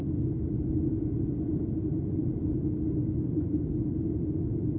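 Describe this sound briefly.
Steady cabin noise inside a Boeing 737-800 on approach: its CFM56-7B turbofan engines and the airflow over the fuselage make an even, unbroken rumble, with faint steady whine tones above it.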